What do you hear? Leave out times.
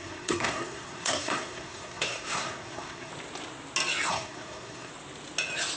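Metal spatula scraping and stirring chicken pieces in thick sauce in a blackened metal kadai, about six irregular strokes over a steady low sizzle: the final stir of chilli chicken before it comes off the heat.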